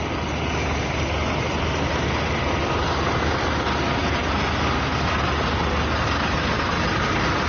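Vehicle engines idling: a steady low hum under an even hiss.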